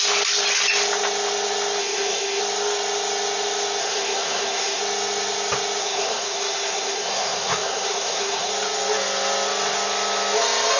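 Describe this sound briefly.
Ford Super Duty pickup engine running with a steady hum.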